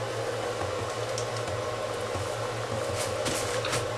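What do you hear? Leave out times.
A steady fan-like mechanical hum, with a few faint brief clicks and scuffs now and then.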